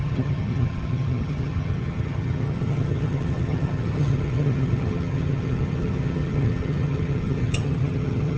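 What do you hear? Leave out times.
Gas furnace running with its burners lit: a steady low rumble and hum that grows slightly louder.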